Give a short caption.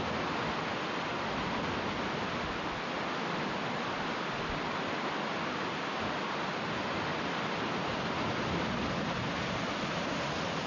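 Steady rushing of the Hokitika River's rapids in the gorge below, an even hiss of fast-moving water with no change throughout.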